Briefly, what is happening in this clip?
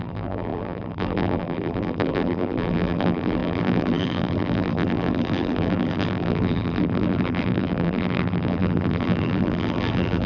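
Moscow Metro train running along the track: a steady dense noise of wheels and running gear.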